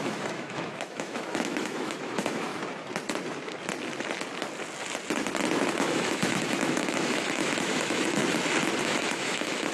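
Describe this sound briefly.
Fireworks display.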